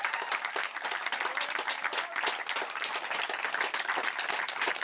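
Crowd of spectators applauding: many hands clapping at once, steady and dense, in response to the players being congratulated.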